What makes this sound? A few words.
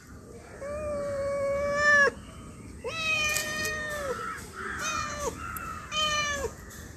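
cat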